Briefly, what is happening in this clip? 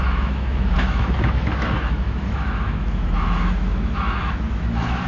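Outdoor street ambience at a snowy road intersection: a steady low rumble of traffic and wind on the microphone.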